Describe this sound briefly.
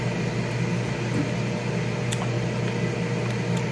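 Steady low hum of kitchen room noise, with a few faint clicks of a metal spoon in a plastic bowl as soup is eaten.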